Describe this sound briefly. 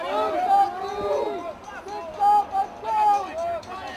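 Several people shouting and calling out over one another during a lacrosse game, with no single clear speaker.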